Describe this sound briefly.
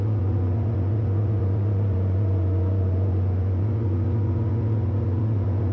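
Travel lift's engine running steadily: a loud, even deep hum with a few steady higher tones over it.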